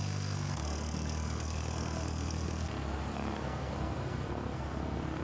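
Helicopters running on the ground: a steady, loud, low engine-and-rotor drone, with a high hiss over it for the first three seconds. The sound changes abruptly about a second in and again about three seconds in.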